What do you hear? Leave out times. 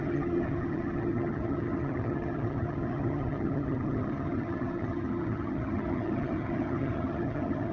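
Large-scale garden model train running on its track and moving away.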